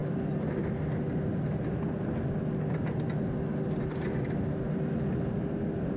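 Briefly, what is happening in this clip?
John Deere backhoe's diesel engine running steadily as the boom and bucket dig, heard from the operator's seat, with short knocks and scrapes of the bucket now and then.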